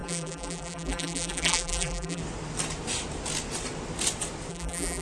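Small scissors cutting a folded sheet of A4 paper along its crease: a run of a dozen or so short, faint snips, irregularly spaced.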